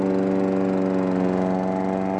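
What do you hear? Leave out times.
Husqvarna walk-behind rotary lawn mower's small engine running steadily.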